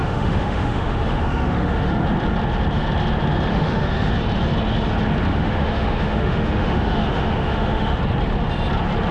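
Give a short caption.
Steady road traffic noise heard from a vehicle moving through city streets: engine and tyre rumble from close buses and traffic.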